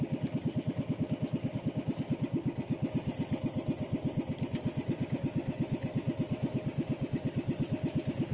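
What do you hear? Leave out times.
Small outrigger fishing boat's engine running steadily with rapid, even exhaust beats.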